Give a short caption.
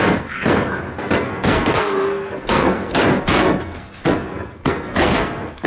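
Rifle gunfire: about fifteen sharp shots in quick, uneven succession, several rifles firing at once.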